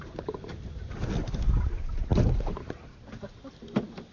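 Low rumble of wind and water around a small fishing boat, swelling in the middle, with a few sharp knocks of the knife and hands on a wooden cutting board, the loudest about halfway through and another near the end.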